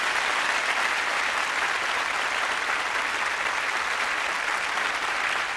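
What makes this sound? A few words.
applause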